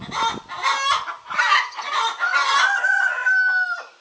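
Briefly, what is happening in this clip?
Chickens clucking in short repeated runs.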